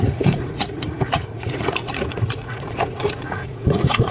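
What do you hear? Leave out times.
Aluminium foil tape crinkling, crackling and tapping as it is handled and pressed onto the plastic inner wall of a refrigerator, many short irregular clicks.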